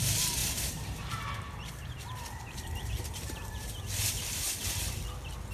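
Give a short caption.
Hen and chicks calling softly: many short, quiet clucks and calls.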